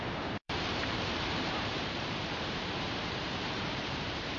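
Steady roar of a large waterfall crashing onto rocks, an even rushing noise with no pitch. It drops out for an instant about half a second in, where the recording cuts.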